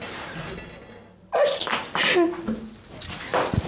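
A woman crying: quiet at first, then sudden sobbing, wailing cries about one and a half seconds in, with more sobs near the end.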